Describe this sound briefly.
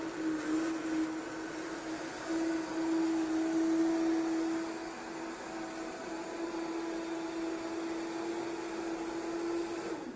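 Countertop blender puréeing chili peppers, garlic, brown sugar, salt and water into a hot sauce.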